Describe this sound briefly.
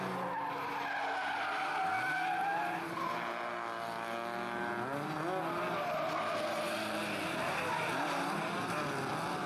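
Bilcross race car engines revving hard, their pitch rising and falling as the cars slide through a corner, with tyres squealing.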